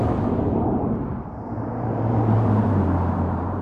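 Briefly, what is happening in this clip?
BMW 4 Series Convertible driving by at speed, engine and tyre noise swelling as it nears.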